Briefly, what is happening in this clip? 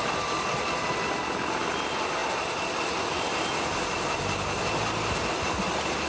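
Off-road rally truck's engine running steadily, an even mechanical hum with a thin high whine held over it.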